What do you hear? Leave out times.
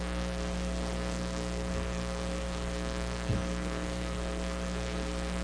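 Steady electrical mains hum, a low buzz of several even tones held unchanged, with a few faint knocks.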